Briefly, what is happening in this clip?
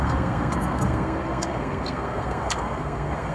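Steady low rumble of a car cabin's background, with scattered small clicks and smacks from chewing a chicken sandwich.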